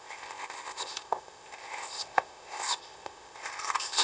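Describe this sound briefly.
Hook knife scooping out the bowl of a green-wood spoon.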